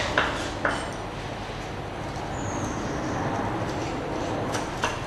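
Kitchen knife chopping fresh basil on a wooden chopping board: a few quick strikes in the first second and a few more near the end, over a steady rushing background noise.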